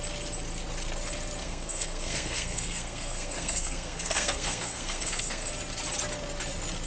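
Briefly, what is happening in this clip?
Tractor engine running steadily under load, pulling a 34-year-old Kverneland moldboard plow through stony soil, with irregular scraping and clinking of stones against the plow bottoms.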